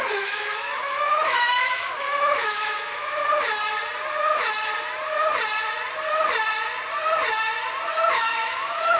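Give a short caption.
A 5cc Class 4 tethered speed model car's two-stroke glow engine running flat out as the car circles on its tether line.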